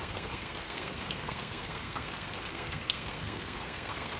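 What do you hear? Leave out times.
Steady rain falling on trees and leafy undergrowth, a continuous even hiss.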